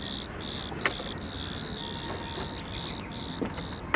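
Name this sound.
cricket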